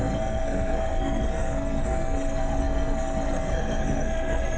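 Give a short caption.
Loud, steady helicopter cabin noise: engine and rotor running in flight, with a few steady tones over a dense low rumble.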